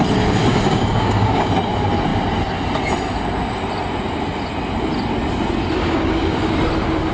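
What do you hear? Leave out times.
NIR 111 Class diesel-electric locomotive with an EMD 12-cylinder two-stroke engine hauling a ballast train past.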